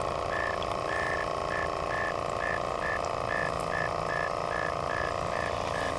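Frogs calling at a pond: a regular series of short notes, about two a second, over a steady droning chorus.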